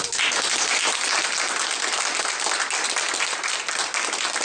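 Audience applauding, many hands clapping at once in a dense, steady clatter.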